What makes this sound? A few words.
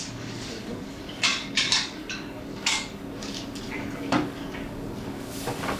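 dishes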